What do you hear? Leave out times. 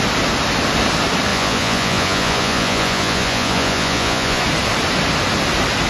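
Miners Falls, a waterfall plunging down a rock cliff onto boulders, pouring with a steady, unbroken hiss.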